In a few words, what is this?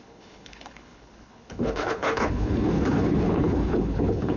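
sliding door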